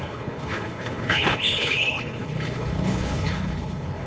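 A short high bird chirp right after a sharp click about one and a half seconds in, over a low steady hum.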